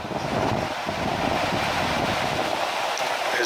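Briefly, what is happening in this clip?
Small surf washing steadily over a rocky black-sand shore, an even rush of water.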